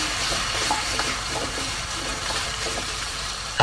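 Cubes of quince frying in oil in a pan, a quiet sizzle with faint crackles, broken near the end by a single sharp knock.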